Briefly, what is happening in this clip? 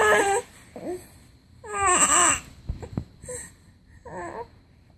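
Two babies cooing and squealing at each other in turns.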